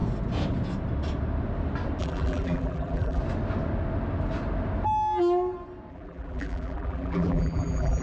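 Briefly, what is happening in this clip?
WAG-7 electric locomotives running slowly at shunting speed, a steady machine hum from the locomotive with a constant tone, broken by several loud metallic clanks of wagon and coupler gear.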